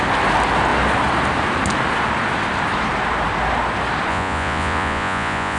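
Steady outdoor background rush with a sharp ball kick about one and a half seconds in and another near the end, from a futsal game on artificial turf.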